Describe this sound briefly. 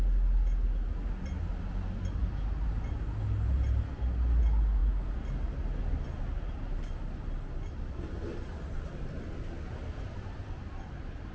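Street traffic noise.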